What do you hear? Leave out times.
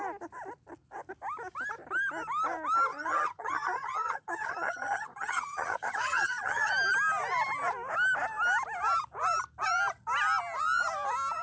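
A litter of young puppies whimpering and whining together: many short, overlapping high whines that rise and fall.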